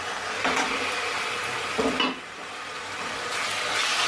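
Raw boneless chicken pieces going into a pan of hot oil with chopped onion, garlic and green chilli and sizzling, with two pairs of sharp knocks against the pan, the loudest about two seconds in. The sizzle grows louder near the end as the chicken is stirred with a silicone spatula.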